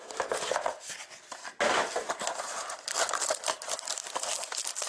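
Handling of a Panini Dominion hockey card box and the paper-wrapped pack inside: a run of taps and scrapes, a sharp knock about two seconds in, then steady rustling crackle of paper and cardboard.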